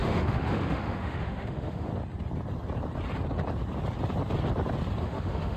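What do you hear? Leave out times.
Road and wind noise of a car moving at highway speed: a steady, loud rushing that swells and eases, with no clear engine tone.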